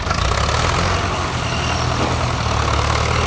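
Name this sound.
tractor engine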